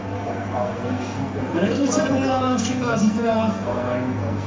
Český Krumlov, Tschechische Republik, Mario Bar, Linecká 64, 38101 Český Krumlov